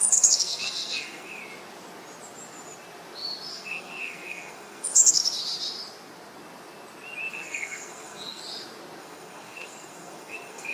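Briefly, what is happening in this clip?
Several wild birds singing and calling: repeated short chirps throughout.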